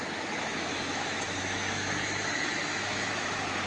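Steady city street background noise: an even rush of traffic, with a low constant hum setting in about one and a half seconds in.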